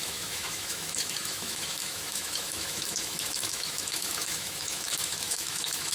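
Pakoras frying in hot oil: a steady sizzle with scattered crackles that grow busier toward the end.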